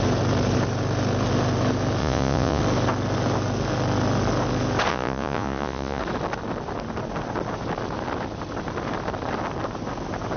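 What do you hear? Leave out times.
Yamaha DY48H boat's Volvo Penta D9-575 diesel running at speed, a steady low drone under the rush of water and wind.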